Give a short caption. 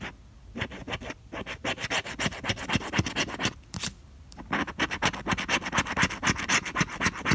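Pink plastic scratcher scraping the coating off a lottery scratch-off ticket in runs of quick back-and-forth strokes, broken by short pauses.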